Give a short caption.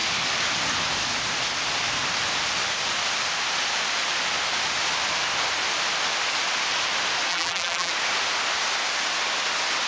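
Heavy tropical rainstorm pouring down on dense garden foliage and tiled roofs: a steady, even hiss of rain.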